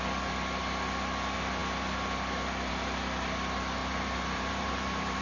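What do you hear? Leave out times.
An engine idling steadily, an unchanging low hum with no revving.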